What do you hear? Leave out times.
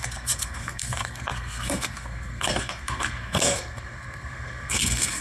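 Light clicks, taps and rustling from handling the plastic case of a Braun BC02XB travel alarm clock while an AA battery is pushed into its battery compartment.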